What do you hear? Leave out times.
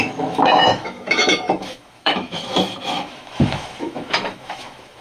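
About ten irregular hammer blows on wood and metal, a few giving a brief metallic ring: an axe handle being driven into a felling axe head.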